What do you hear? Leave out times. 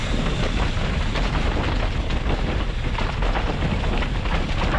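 Wind rushing over the microphone of a camera riding on a mountain bike down a rocky dirt trail.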